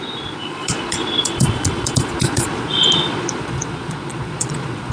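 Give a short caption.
Computer keyboard typing: irregular short runs of key taps and a few sharper single clicks.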